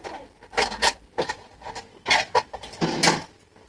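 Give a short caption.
Hair being handled and clipped up on the crown: a run of short, irregular scratchy rubs and rustles.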